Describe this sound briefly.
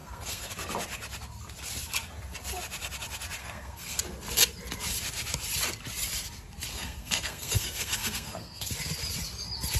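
Hands rubbing and pressing flour through a wire-mesh sieve, making an irregular scratching and rustling against the mesh.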